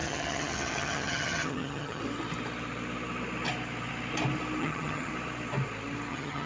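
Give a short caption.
Komatsu PC50UU mini excavator's diesel engine running steadily as it digs, with scattered knocks and clanks from the bucket and arm.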